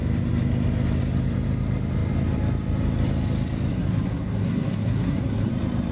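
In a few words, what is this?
diesel locomotive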